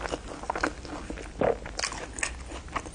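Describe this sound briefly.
Close mouth sounds of a person biting into and chewing a twisted, cream-filled bread pastry dipped in a white dip.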